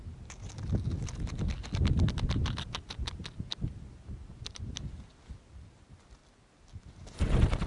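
Black-bellied plover at its nest: a run of short, sharp, high ticks, about five a second at their quickest, over low rustling close to the microphone. Near the end comes a brief loud burst of wingbeats as the bird takes off.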